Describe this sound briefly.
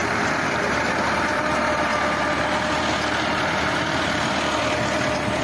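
Massey Ferguson 385 tractor's four-cylinder diesel engine running steadily while driving a rear-mounted rotavator through the soil.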